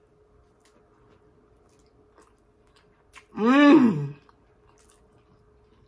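A person eating a chicken sandwich dipped in ranch: faint chewing, and about halfway through one drawn-out vocal sound of enjoyment whose pitch rises and then falls.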